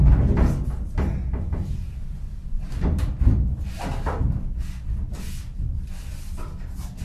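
Bare steel door of a Mk1 Mini being swung and pushed against its frame a few times during test-fitting: a string of knocks and scrapes of metal on metal, the loudest about half a second in and about three and a half seconds in.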